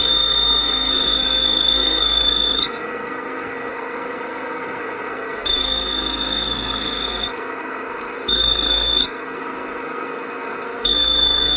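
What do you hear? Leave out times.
Milling machine spindle running a boring head while the boring bar cuts a counterbore in metal.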